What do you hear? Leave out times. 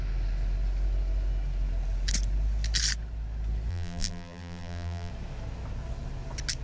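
2020 Jeep Gladiator Rubicon's 3.6-litre V6 running at low speed as the truck crawls along a dirt trail, with a steady low rumble.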